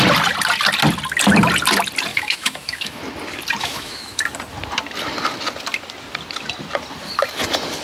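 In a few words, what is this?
outboard motor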